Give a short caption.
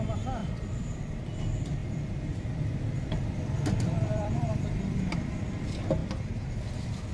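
Street-stall ambience: a steady low rumble.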